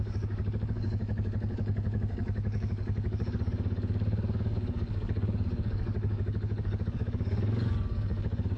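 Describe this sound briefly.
Can-Am Outlander ATV engine running under throttle, its pitch rising and falling as the throttle is worked.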